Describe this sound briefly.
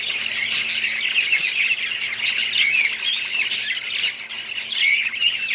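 A cage of budgerigars chattering and chirping continuously, many birds calling over one another.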